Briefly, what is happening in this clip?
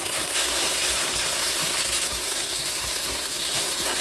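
Sewing machine stitching a seam through fabric, running continuously with a fast, even mechanical clatter, without stopping.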